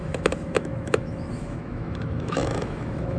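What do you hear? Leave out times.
Motorized kayak's trolling motor running steadily under way, a constant whine over a low rumble.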